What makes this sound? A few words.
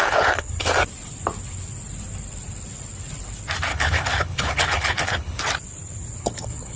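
scraping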